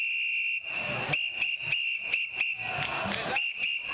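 A whistle blown with one long blast, then a string of short, uneven blasts, with a brief break about three seconds in.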